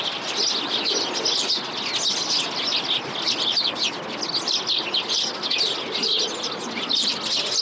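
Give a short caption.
Several Eurasian tree sparrows chirping, many short chirps overlapping in a steady busy chatter.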